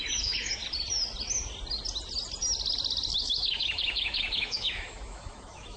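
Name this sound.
songbird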